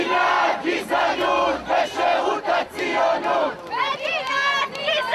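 A crowd of protesters shouting a chant in unison, many loud voices together with short breaks about once a second; the slogan is 'A state of racism in the name of Zionism!'.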